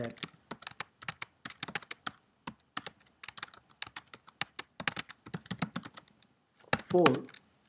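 Typing on a computer keyboard: rapid, irregular key clicks with a short pause near the end.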